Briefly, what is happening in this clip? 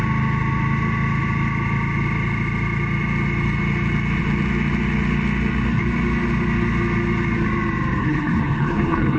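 Motorcycle engine running on the road with steady wind rush.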